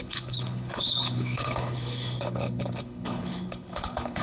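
Light clicks and knocks as a plastic relay panel is handled and fitted against a steel tube chassis, over a low steady hum.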